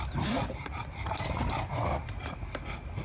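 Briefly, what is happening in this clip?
English bulldogs panting while they play.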